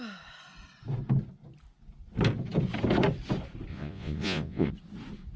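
A wooden canoe paddle knocking and scraping against the canoe as it is lifted and handled, a loud cluster of thunks and clatters in the middle. Before that comes a short whining tone about a second long.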